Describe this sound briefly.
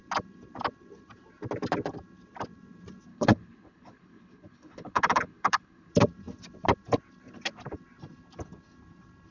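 Steel sash clamps and beech door-frame parts being handled and fitted on a bench: scattered knocks and clicks of wood and metal.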